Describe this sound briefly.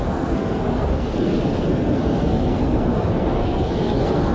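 Wind blowing across the microphone over steady ocean surf.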